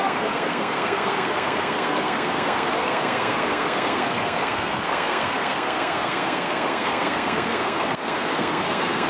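Steady, even rush of fast-flowing water from a stream that is rising.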